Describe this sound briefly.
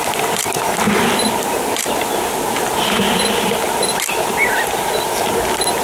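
Scattered sharp clicks, some in quick pairs, over a steady low hiss.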